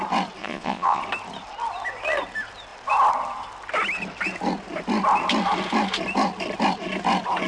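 A group of wild African animals calling together: a dense run of short, quick calls overlapping one another, with high squeaky calls rising and falling above them.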